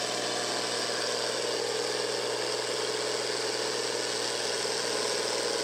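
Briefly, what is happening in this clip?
John Deere farm tractor's engine running steadily and hard while pulling a weight-transfer sled.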